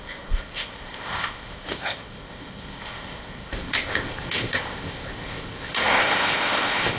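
Clicks and knocks from hands working tools and rope, with three sharper clicks between about three and a half and five and a half seconds in, then a brief hiss lasting about a second.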